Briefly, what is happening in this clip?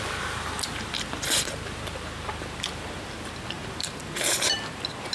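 A person eating rice and pork belly close to the microphone: chewing and mouth sounds, with several short sucking slurps as food is pushed from the bowl's rim into the mouth. Light clicks of wooden chopsticks against the ceramic bowl are scattered between them.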